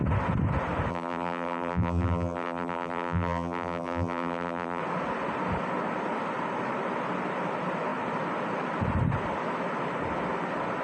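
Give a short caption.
Steady hiss of background noise with a faint steady tone. A few short, low, muffled thumps or puffs hit the microphone.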